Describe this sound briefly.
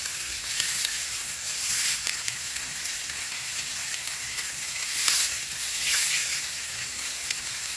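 Rain falling in a steady hiss of drops that swells now and then.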